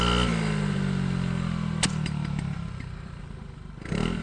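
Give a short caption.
Yamaha Force 155 scooter's single-cylinder engine idling through an aftermarket stainless exhaust.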